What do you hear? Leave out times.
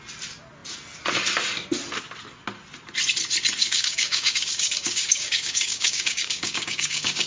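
Rapid back-and-forth rubbing of a round disc over a hard plastic frame, a fast scratchy scrubbing.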